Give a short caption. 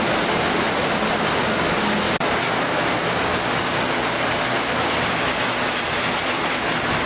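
Livestock blower blowing air through a Hereford calf's coat: a loud, steady rush of air.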